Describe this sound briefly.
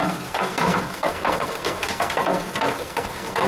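Recorded rain, a dense and irregular patter, used as the masking bed of a subliminal audio track.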